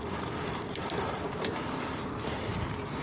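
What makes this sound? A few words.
bicycle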